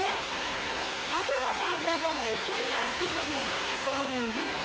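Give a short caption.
A person talking over a loud, steady rushing hiss that runs under the whole stretch.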